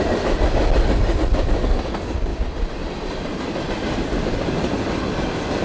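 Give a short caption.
Train cars rolling past on the track: a continuous rolling rumble and clatter whose loudness swells and eases several times.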